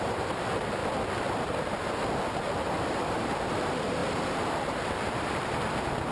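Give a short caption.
Steady rush of wind and road noise over an outside-mounted camera on a Porsche 911SC at track speed, with the car's air-cooled flat-six engine faintly rising and falling underneath.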